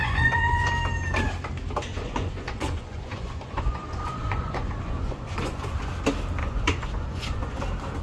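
A rooster crows once at the start, a single long call of about two seconds, over a steady low hum. Scattered light clicks and knocks follow, from plastic egg trays being handled on a cart.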